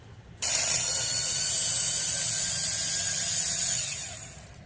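A two-speed cordless power tool's motor switched on, running at a steady high-pitched whir for about three seconds, then winding down.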